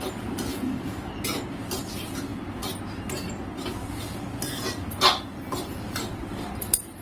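Metal ladle scraping and knocking against a metal kadhai while stirring a dry, powdery sago-and-dry-fruit mixture in ghee, in a run of short strokes. There is a louder knock about five seconds in and a sharp clink near the end.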